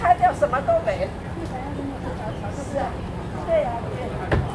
碧潭風景區, 新店區, New Taipei City - Visitor
Holiday and Visitor, Footsteps
Zoom H2n MS+ XY
New Taipei City, Taiwan, 28 July 2015